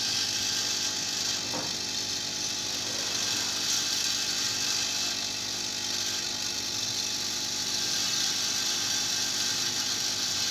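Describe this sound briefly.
Vibratory bowl feeder running with a steady buzz, steel washers chattering against the bowl and its track.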